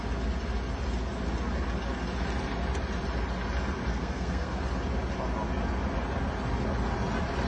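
Boeing C-17 Globemaster III flying low past, its four turbofan engines giving a steady jet noise with a deep low rumble.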